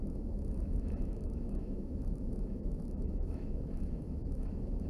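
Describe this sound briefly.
Passenger train carriage running along the track, a steady low rumble of the wheels and running gear heard from inside a compartment, with a couple of faint clicks.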